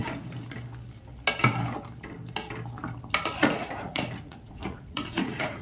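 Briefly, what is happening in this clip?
A metal ladle stirring kofta curry in a metal cooking pot, with scattered clinks and knocks against the pot's side.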